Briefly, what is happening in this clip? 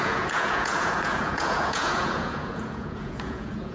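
Plastic table tennis ball bouncing.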